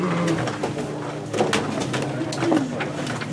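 Room noise of people getting up and handling things at a table: scattered short knocks and clicks, with a few brief low, coo-like tones.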